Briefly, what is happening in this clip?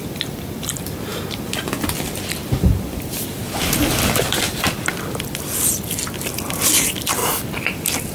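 Close-miked eating: crisp bites and chewing of breaded, deep-fried cheese tonkatsu, many crunches in a row.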